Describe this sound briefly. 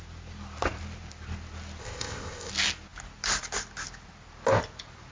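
Light knocks and clicks of a new LS3 oil pump being reassembled by hand on a wooden workbench: its gears and metal cover going back on and the pump being set down. There are about eight separate knocks.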